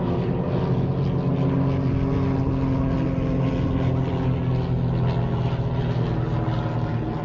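Piston engine and propeller of a Pitts Special aerobatic biplane, a steady drone with slight shifts in pitch as it flies its display.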